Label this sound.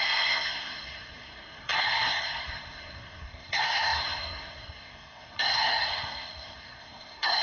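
bell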